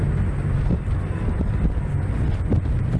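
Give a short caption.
Wind buffeting the microphone over the steady engine rumble of a fast open-deck tour boat running at speed across the water.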